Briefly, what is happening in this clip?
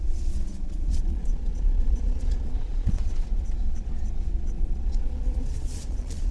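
Motorhome engine pulling the vehicle along at low speed, with a strong low rumble.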